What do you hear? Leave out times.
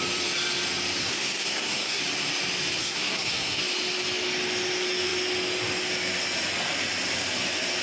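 Floating fish feed extruder, a screw extruder driven by an electric motor, running steadily as it is fed, giving an even, unbroken machine noise with a faint tone that fades in and out.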